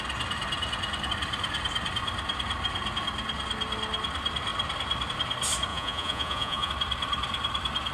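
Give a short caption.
Sound-equipped N-scale diesel switcher running as it moves, its engine sound playing from a small speaker.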